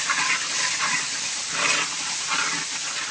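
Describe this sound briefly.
Onion, ginger-garlic paste and powdered spices frying in hot oil: a steady sizzle.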